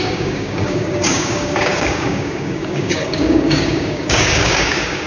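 Barbell with rubber bumper plates knocking and thudding during an Olympic lift, with the loudest thud about four seconds in as the bar is dropped from overhead onto the lifting platform.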